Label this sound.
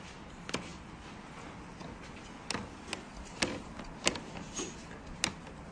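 rolling pin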